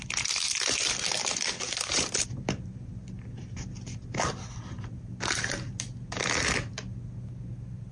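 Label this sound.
plastic wrapper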